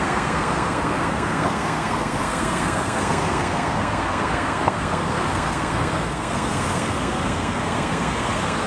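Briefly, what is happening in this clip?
Steady noise of road traffic, cars and other motor vehicles driving past in a continuous hum of tyres and engines.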